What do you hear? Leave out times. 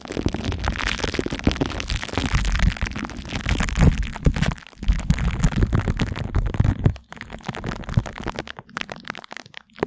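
Glue stick rubbed and dabbed directly on a plastic-wrapped microphone grille.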